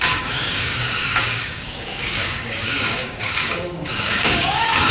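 Small 2 lb combat robots' gear motors whirring, with a few sharp clicks.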